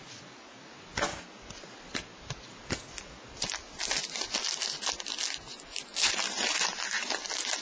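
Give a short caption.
Clear plastic wrapper of a football trading-card pack being torn open and crinkled by hand.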